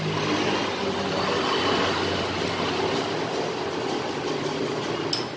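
Steady mechanical background noise with faint low hum lines, and a sharp click near the end.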